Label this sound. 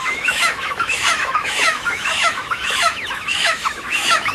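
chickens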